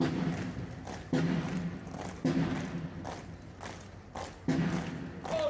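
Bass drum of a military marching band struck singly at a steady marching pace, about one beat a second, each beat ringing low and dying away, with a gap near the end.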